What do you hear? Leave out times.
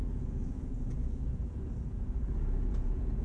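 Inside a Mercedes-Benz truck cab at motorway speed: the engine drones steadily under tyre and road noise.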